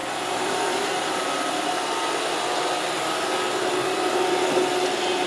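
iRobot Roomba 530 robot vacuum running: a steady, even rushing noise from its vacuum motor and brushes, with a faint steady hum of a few tones over it.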